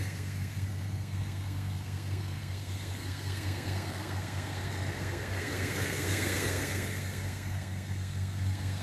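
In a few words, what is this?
sea waves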